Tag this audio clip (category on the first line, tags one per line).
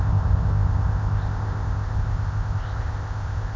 Soundscapes > Nature
meadow
raspberry-pi
alice-holt-forest
soundscape
natural-soundscape
field-recording
nature
phenological-recording